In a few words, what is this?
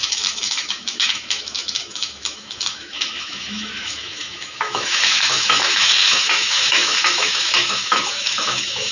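frying food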